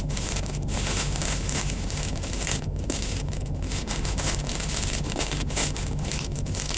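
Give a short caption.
Black plastic wrapping on a parcel crinkling and tearing as hands handle it and cut it open with scissors, in irregular stretches with short pauses.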